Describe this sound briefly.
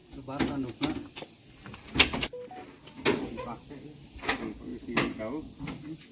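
Knocks and clatter of sheep being lifted and shifted onto the slatted wooden bed of a caged pickup truck, many sharp knocks in irregular runs, with people talking low.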